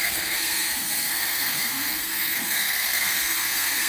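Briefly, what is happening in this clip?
63-amp air plasma torch of a CNC gantry plasma cutter cutting sheet metal: a loud, steady hiss of the arc.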